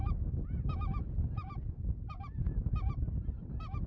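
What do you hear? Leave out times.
A flock of geese calling overhead.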